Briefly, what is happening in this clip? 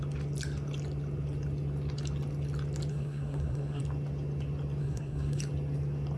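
Baby macaque chewing and biting on food, a scatter of small wet clicks and crunches, over a steady low hum.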